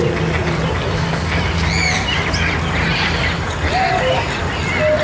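Birds chirping and calling, with a quick run of high rising-and-falling whistles about one and a half seconds in and scattered shorter chirps after it, over a steady low hum.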